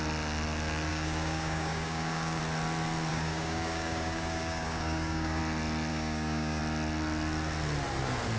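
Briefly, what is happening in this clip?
Great Planes Slow Poke RC model airplane's engine running in flight, heard close up from a camera mounted on the plane.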